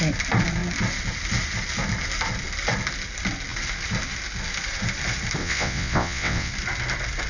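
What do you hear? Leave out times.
Rice sizzling as it fries in a frying pan, with a slotted spatula scraping the pan and turning the rice at irregular intervals.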